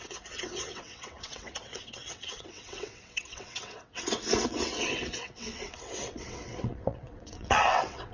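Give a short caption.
Close-up eating sounds from hands-on eating of a braised goat's head: wet chewing and lip smacking, with irregular clicks and scrapes as meat is pulled off the skull by hand.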